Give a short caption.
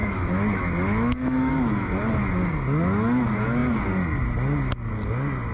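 Ski-Doo 850 two-stroke snowmobile engine revving.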